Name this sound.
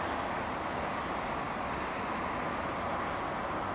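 ambient noise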